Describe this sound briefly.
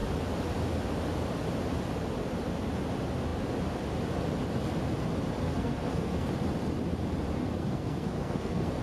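MSC Orchestra's bow thrusters running at full load, churning the water beside the pier into a steady, deep rushing of turbulent water as the ship is pushed sideways off the quay.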